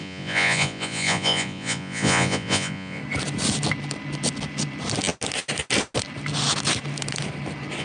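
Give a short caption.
Handling clatter of cookware and small objects.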